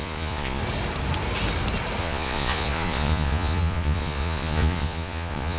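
Small motorboat under way: a steady low rumble of the motor and wind on the microphone, with a few faint knocks.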